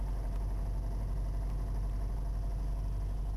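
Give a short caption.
Piper Archer III's four-cylinder Lycoming O-360 engine and propeller running steadily on final approach, heard as a loud, even drone inside the cabin.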